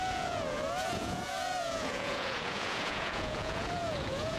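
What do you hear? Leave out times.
Brushless Cobra 2204 1960kv motors spinning 5045 bullnose propellers on a ZMR250 racing quadcopter, whining with a pitch that swoops down and up as the throttle changes. Wind rushes over the onboard microphone.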